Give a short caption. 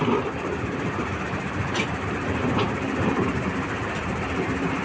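Kobelco SK200-10 hydraulic excavator working a rock pile.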